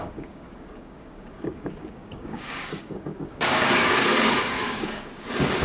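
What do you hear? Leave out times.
Kitchen sink sounds: a metal mesh strainer clinks against a stainless steel pot and colander as blanched cherry tomatoes are moved.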